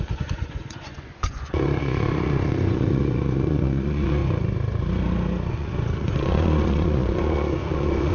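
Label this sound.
motorcycle engine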